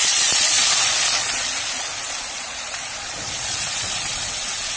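Shredded raw potato dropped into hot peanut oil in a kadhai, setting off a loud frying sizzle as the oil foams up around it. The sizzle starts suddenly, is strongest over the first second or so, then eases a little and keeps on steadily.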